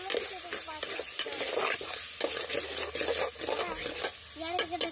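A metal spatula stirs and scrapes onion-and-spice masala with chicken frying in a metal pot. The oil sizzles steadily under a series of sharp scrape-and-knock strokes against the pot, some giving a short squeak.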